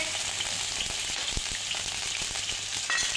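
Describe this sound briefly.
Pork pieces sizzling in hot oil in a wok.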